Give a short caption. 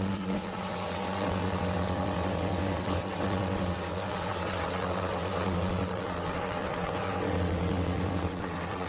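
Airboat's engine and rear propeller running at speed, a loud steady drone with a strong low hum, with wind rushing past.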